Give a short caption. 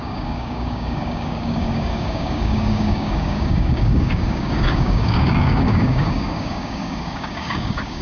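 Loaded dump trucks driving past on a wet street, with engine rumble and tyre noise.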